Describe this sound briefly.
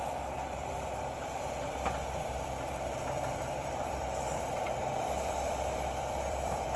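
Bobcat T590 compact track loader working, its diesel engine running steadily under load with a low drone and a strong steady hiss over it, while it pushes and lifts dirt and roots.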